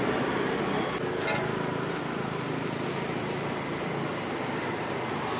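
Steady sizzle of bread and a cheesy egg mixture cooking on a hot flat griddle, with one sharp click about a second in.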